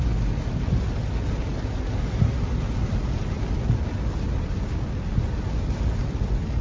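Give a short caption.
Heavy rain pelting the windshield and roof, heard from inside a car driving on a rain-soaked highway, over a steady low rumble of road and tyre noise.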